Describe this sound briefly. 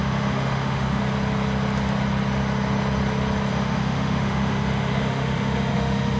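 A heavy work truck's engine running steadily at a constant speed, a loud, even drone.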